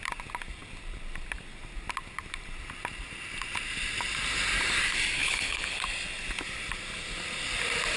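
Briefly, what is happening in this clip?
Hiss of a mountain bike's tyres on a rain-soaked road, with many sharp ticks of raindrops hitting the camera.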